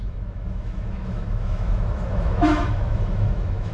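Steady low rumble of a vehicle in motion, with one short horn honk about two and a half seconds in.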